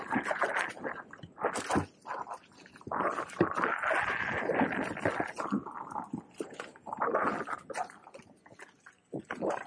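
Riding noise of an electric unicycle on a dirt trail: irregular rumbling and scraping that swells and fades, dropping away briefly near the end.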